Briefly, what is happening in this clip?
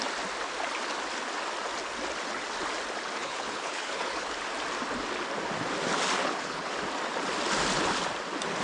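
Fast river current rushing steadily over stones.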